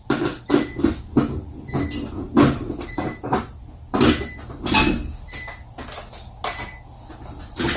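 Irregular clicks, knocks and metal rattles of the side panel of a walk-in freezer's evaporator coil being unfastened and pulled off by hand, with two louder clanks about halfway through and another cluster near the end.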